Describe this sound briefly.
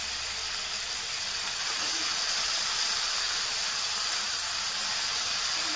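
Boiled pieces of sheep blood with onions frying in a hot iron kadai: a steady sizzling hiss.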